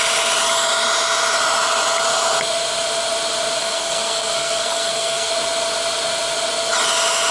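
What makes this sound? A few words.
CPAP blower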